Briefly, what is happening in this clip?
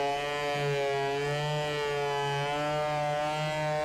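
Yojimbo 300-watt electric finishing palm sander switched on.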